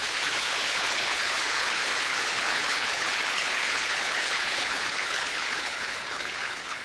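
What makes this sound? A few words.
crowd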